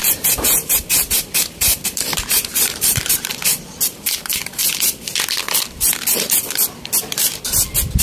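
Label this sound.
spray can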